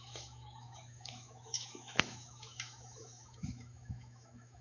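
Sparse light clicks and taps of plastic clothespins being handled, about eight in all, the sharpest a little past two seconds in, over a faint steady low hum.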